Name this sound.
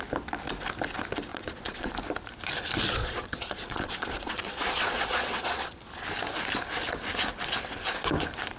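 spatula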